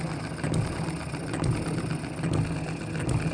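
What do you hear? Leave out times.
Miniature hit-and-miss water-cooled single-cylinder engine running.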